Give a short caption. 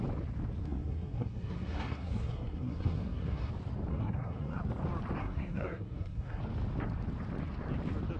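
Gusty wind blowing hard across the microphone in a steady rumble, over choppy water washing around a sailing kayak.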